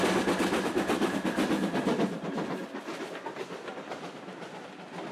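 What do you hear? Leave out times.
Steam locomotive 9351 approaching and passing with a train of coaches, working steam.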